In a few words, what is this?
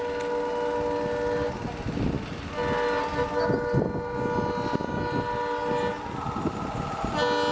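train horn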